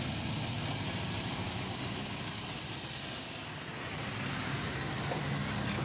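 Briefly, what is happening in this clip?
Diesel engines of heavy tanker trucks running steadily close by, a continuous low rumble.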